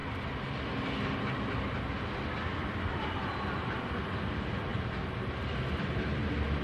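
Steady rumbling noise, train-like, that fades in at the start and then runs level: the recorded intro of the record before the band comes in.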